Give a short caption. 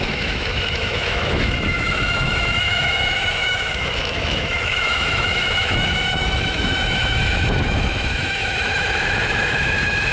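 Onsra Black Carve belt-drive electric skateboard under way: a steady high whine from its motors and belt drive that drifts slowly up and down in pitch with speed, over a constant low rumble.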